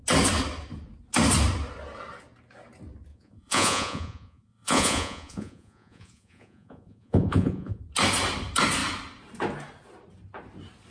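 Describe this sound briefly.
Pneumatic stapler driving 1.25-inch staples through a thin plywood ceiling panel into the rafters overhead.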